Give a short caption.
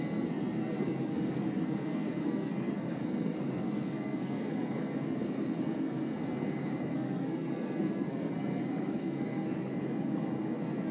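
Steady jet cabin noise aboard a Boeing 747-400 with GE CF6-80C2B1F engines.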